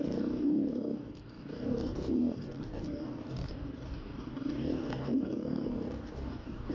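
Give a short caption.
Gas Gas 350F single-cylinder four-stroke enduro motorcycle engine ridden hard on a sandy trail, its revs rising and falling constantly with the throttle, with clattering from the bike over rough ground.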